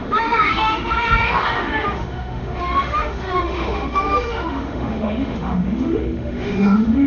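Visitors talking, with a young child's high voice loudest about half a second in and a man's voice near the end.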